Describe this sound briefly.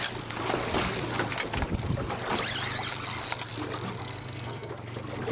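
Boat engine running with a steady low hum under wind and water noise; the hum drops out briefly a few times.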